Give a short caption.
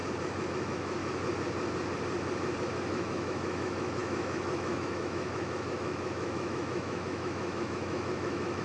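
SRT diesel-electric locomotive 4134 idling steadily while standing at the platform, a constant engine hum with no change in pitch or level.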